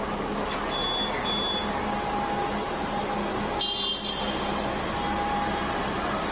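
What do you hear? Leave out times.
Hong Kong double-decker tram running along a city street.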